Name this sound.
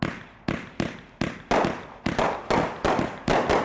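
firework cake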